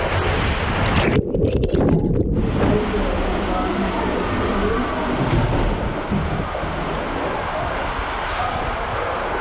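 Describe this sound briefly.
Rider sliding down an enclosed water slide tube: loud, steady rushing of water and the slide's rumble, echoing in the tube.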